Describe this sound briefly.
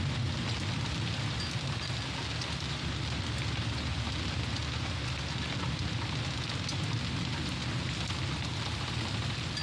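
Steady thunderstorm rain falling, with many single drops ticking sharply close by.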